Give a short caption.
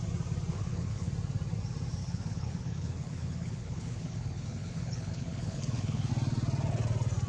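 Motorbikes and other road traffic going past, a steady low rumble that swells and fades several times as vehicles pass one after another.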